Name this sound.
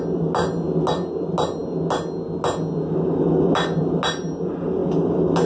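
hammer on anvil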